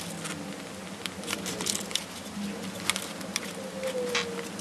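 Sharpie marker tip scratching and ticking as it is drawn across the ribbed plastic of a model rocket's corrugated section, with small irregular clicks from the fingers and paper.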